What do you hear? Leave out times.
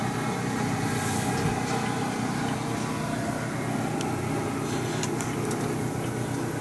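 Steady low mechanical hum with a few faint ticks and knocks.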